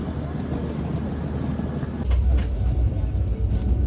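Open railway platform ambience, then, after a cut about two seconds in, a steady low rumble inside a sleeper train coach with a few light knocks.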